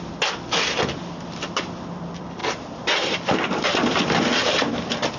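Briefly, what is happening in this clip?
Metal chain clinking and rattling against a cardboard box as it is handled.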